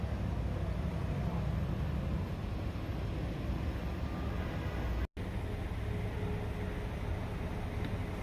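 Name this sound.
traffic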